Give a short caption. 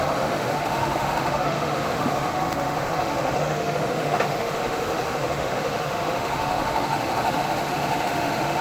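JCB backhoe loader's diesel engine running steadily.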